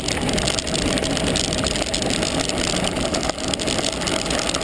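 Mountain bike rolling fast downhill on a loose gravel track: tyres rumbling over stones and the bike rattling with many small knocks, under heavy wind rush on the microphone.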